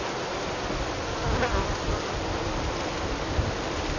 Riet, chorus of bees
Chorus of bees under a pear tree.
Vaihingen an der Enz, Germany, 21 August 2011, 11:00